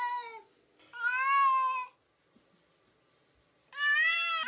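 A wet domestic cat meowing loudly in protest at being bathed: three drawn-out meows, the first already under way at the start, another about a second in, and the last near the end.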